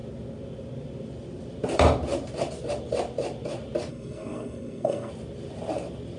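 Hairbrush drawn through long hair in a run of short brushing strokes, about two or three a second, starting about two seconds in with one sharp, loud knock.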